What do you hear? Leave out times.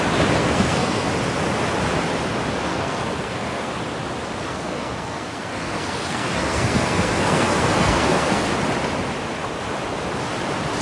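Ocean surf breaking and washing up a beach.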